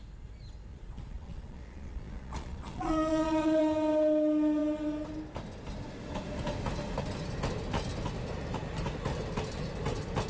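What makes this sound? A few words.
train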